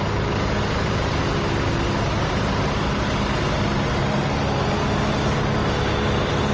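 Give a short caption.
Single-engine light aircraft's engine and propeller droning steadily in flight, heard from inside the cockpit over a constant rush of air, the pitch shifting slightly now and then.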